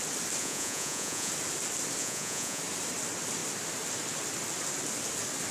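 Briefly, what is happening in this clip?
Heavy rain pouring steadily onto a paved courtyard and its awnings, an even, unbroken hiss.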